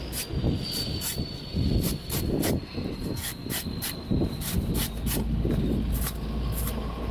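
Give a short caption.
A machete chopping into a green coconut on a wooden stump: a run of sharp, irregular chops. Under it runs the steady low hum of an engine.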